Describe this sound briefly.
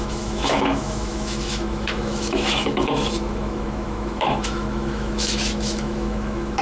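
Damp towel wiping and rubbing along a smooth ledge above a toilet tank, a soft scrubbing swish with a few light knocks and taps.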